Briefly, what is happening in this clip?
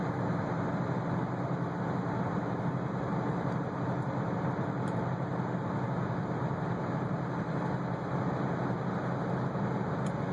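Steady road noise of a car driving through a highway tunnel.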